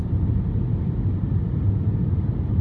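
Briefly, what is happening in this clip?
Inside the cabin of an Airbus A320 during descent: a steady low roar of engines and airflow.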